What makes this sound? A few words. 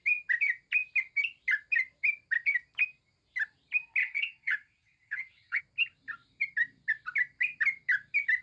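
bulbul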